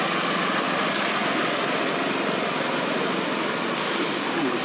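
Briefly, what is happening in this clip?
Steady outdoor background noise with a faint murmur of distant voices.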